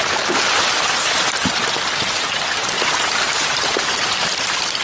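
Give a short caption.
A dense mass of fish churning and splashing at the surface of a crowded pond while competing for food: a steady hiss of countless small splashes with scattered sharper plops.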